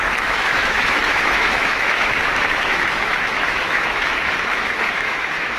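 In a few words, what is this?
applause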